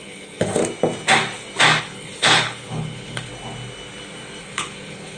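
A spoon stirring and scraping thick lentil batter in a plastic bowl: a run of short wet scrapes roughly half a second apart, then a single sharp click near four and a half seconds in.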